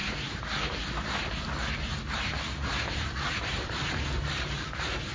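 Whiteboard eraser rubbing back and forth across a whiteboard, a faint, even run of quick wiping strokes as the board is erased.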